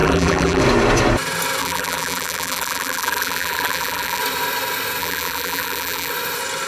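Drill press motor running steadily. A louder, heavier sound cuts off abruptly about a second in, leaving a quieter, even hum with a faint whine.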